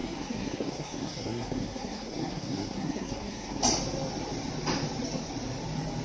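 Belt conveyors and IR dryer of a screen printing machine running with a steady mechanical rolling hum as they carry a glass panel. Two sharp clicks, about a second apart, come near the middle.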